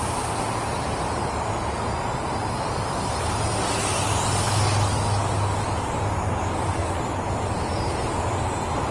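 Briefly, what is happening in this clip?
Small toy quadcopter's propellers whirring in flight over a steady low hum and outdoor background noise.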